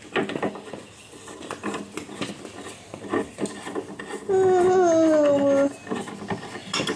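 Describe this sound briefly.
Light metal clicks and clinks as the steel feed handles of a drill press are screwed into its hub, scattered through the whole stretch.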